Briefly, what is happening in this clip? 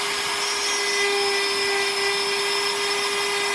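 Compact trim router on an MPCNC CNC machine, running at speed while its bit mills a 3D pocket in hardwood. It makes a steady motor whine with one strong held tone over a constant hiss of cutting.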